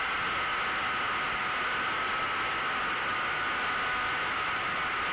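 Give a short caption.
RC model plane's motor and propeller running in flight, heard from a camera on the airframe: a steady high whine over loud rushing airflow, the pitch shifting slightly a couple of times.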